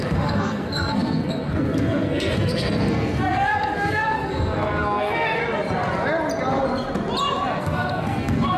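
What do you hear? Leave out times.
Basketball being dribbled and bounced on a hardwood gym floor, with voices calling and shouting throughout, all echoing in a large gym.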